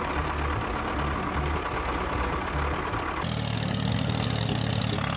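Tractor engine running steadily, changing abruptly to a different engine sound about three seconds in.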